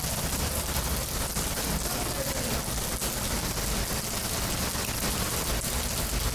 Reading, Reading, Reading, UK - A Conversation Space
Waiting for a meeting, I stood in the porch entrance of the old Bagel Shaq (which is currently a 'Conversation Space' for artists to work collaboratively) and became engrossed in the sounds of rain and water outside. Recorded on a Tascam DR-05 using the built-in mics.